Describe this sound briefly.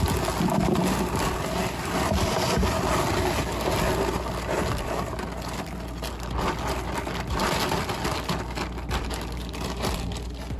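Potting soil poured from a bag into a wooden planter box.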